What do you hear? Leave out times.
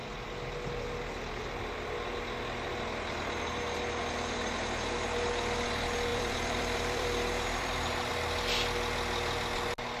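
Northern Class 195 diesel multiple unit with its engines running steadily.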